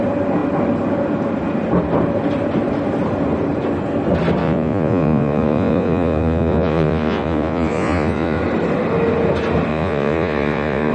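Luas tram (Alstom Citadis) under way, heard from inside the passenger saloon: a steady rumble of steel wheels on the rails with a faint steady whine. Light clicks from the track come about every two and a half seconds.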